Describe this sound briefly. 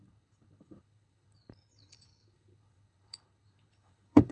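Steel parts of a small home-made engraver's vise being handled and fitted together: scattered metal clicks and clinks, with a few sharp knocks as pieces are set down on a wooden floor.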